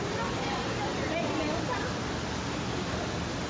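Steady rushing noise with indistinct background voices of other visitors murmuring over it.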